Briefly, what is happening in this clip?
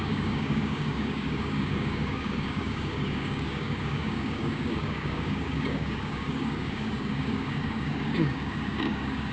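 A vehicle engine running steadily at an even speed as it drives along a road, with road and wind noise.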